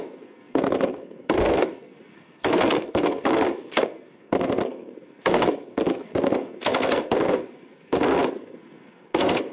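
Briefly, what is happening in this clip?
M249 Squad Automatic Weapon light machine gun firing short bursts one after another, each burst trailing off in a ring of echo.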